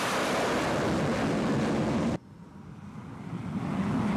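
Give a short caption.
F/A-18 Super Hornet jet engines on a carrier flight deck. A rising engine whine builds into a very loud roar as a jet launches off the catapult.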